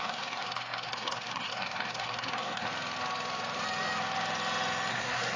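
Cub Cadet garden tractor engine running steadily as the tractor drives along, growing a little louder about halfway through as it comes closer.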